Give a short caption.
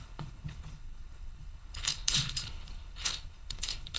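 Small metallic clicks and clinks as a washer and nut are fitted by hand onto the clutch shaft of a Kymco XTown 300 scooter's CVT, against the new clutch bell.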